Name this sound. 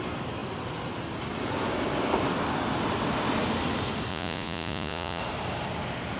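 traffic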